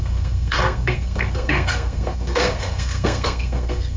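Rustling and small clicks of hands handling alarm wire and a resistor close to a clip-on microphone, with one sharper click about two and a half seconds in, over a low steady hum.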